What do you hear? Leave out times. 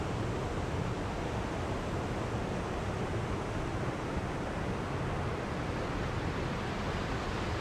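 Waterfall and mountain stream rushing steadily over rocks.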